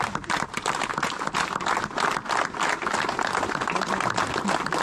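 Audience applauding: a dense, steady patter of many people's hand claps.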